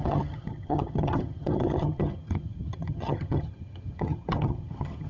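Irregular knocks, taps and rubbing as a hand handles the R/C Sopwith Camel model's fuselage close to the microphone.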